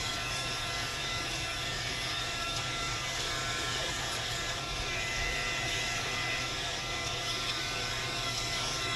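Electric hair clippers buzzing steadily as they cut hair on the side and back of the head.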